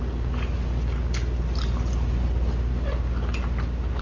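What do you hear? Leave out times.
Close-miked chewing of soft food (baked fish, potato and broccoli), with scattered small clicks of mouths and forks over a steady low hum.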